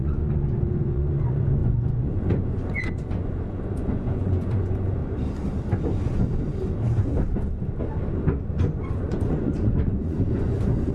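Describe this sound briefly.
Diesel engines of a KiHa 85 series railcar droning steadily under power as the train pulls away, heard inside the car.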